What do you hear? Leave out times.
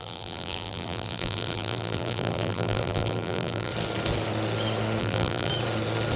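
Lawn equipment motor running steadily with a constant buzzing hum.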